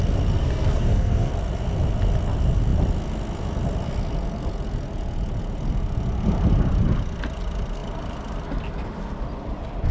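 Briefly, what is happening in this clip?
Riding noise from a bicycle-mounted action camera: wind rushing over the microphone and tyres rolling over paving stones, a steady low rumble throughout.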